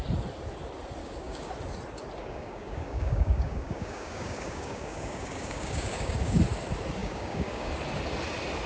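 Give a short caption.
Wind gusting on the microphone, over the faint sound of a Lexus GX470 SUV driving slowly through snow.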